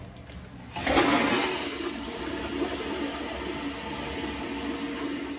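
An Acorn stainless steel toilet flushing through its chrome flushometer valve: a sudden loud rush of water about half a second in that holds steady for some four seconds, then dies away near the end.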